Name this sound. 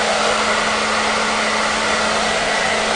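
hair dryer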